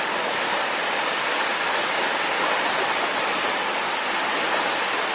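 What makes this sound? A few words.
river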